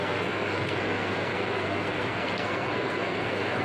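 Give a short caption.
Chickpea vadas deep-frying in hot oil: a steady sizzle of bubbling oil with no breaks.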